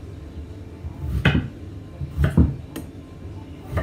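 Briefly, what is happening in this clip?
Kitchen knife cutting vegetables on a wooden chopping board.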